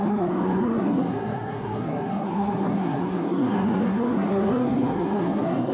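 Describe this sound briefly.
A 2022 Ram TRX's supercharged 6.2-litre Hemi V8 at full throttle from a standstill, heard from inside the cab: the revs climb hard and drop back at three quick upshifts as the truck accelerates. All four tires squeal on the wet road at the launch.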